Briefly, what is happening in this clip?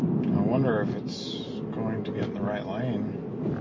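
Steady road and tyre noise inside a Tesla's cabin as it drives.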